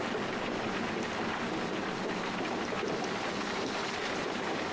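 Steady rain falling, a dense even hiss with the patter of separate drops.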